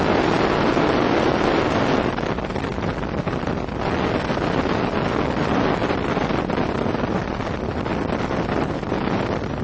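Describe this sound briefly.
Wind rushing on the microphone over the steady engine and hull noise of a bass boat running across open lake water.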